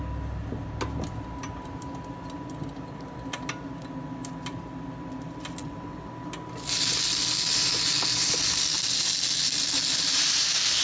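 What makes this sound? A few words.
bacon sizzling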